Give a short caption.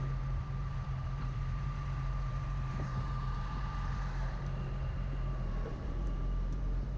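Heavy tow truck's diesel engine running steadily.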